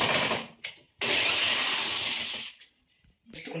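Handheld electric drill running in two bursts against a wooden wardrobe panel, a short one and then a longer one of about a second and a half.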